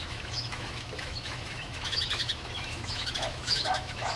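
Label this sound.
bird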